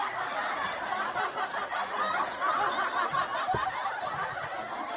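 People laughing and chuckling, with some giggling mixed in.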